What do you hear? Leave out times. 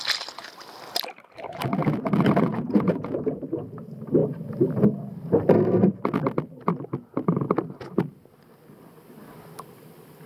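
Muffled water noise and knocks picked up by an underwater camera in its housing on a bait boat moving through shallow water.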